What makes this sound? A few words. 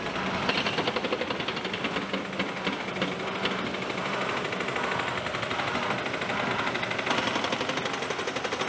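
hydraulic hammer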